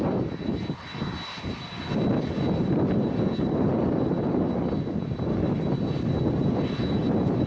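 Japan Airlines Boeing 767 jet engines running at taxi power close by: a steady, loud rumble with a thin high whine on top. The rumble dips briefly about a second in, then returns.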